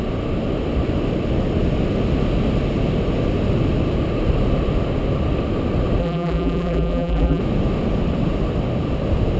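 Steady wind rush and buffeting on the camera's microphone from the airflow of a paraglider in flight.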